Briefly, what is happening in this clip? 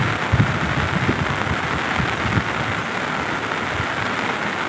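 Muddy floodwater rushing in a rain-swollen stream.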